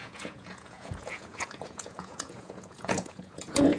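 Small eating sounds of people eating ice cream: scattered clicks and mouth noises of biting and chewing, mixed with plastic ice cream cups and lids being handled. A brief louder vocal sound comes near the end.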